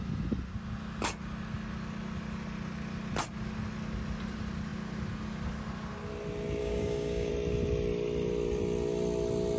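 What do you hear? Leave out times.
A hammer drives nails into steel joist hangers on wooden roof trusses.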